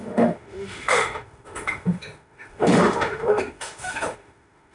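Dishes and kitchenware clinking and knocking together as they are handled and packed away: a run of separate short clatters, the loudest about three seconds in.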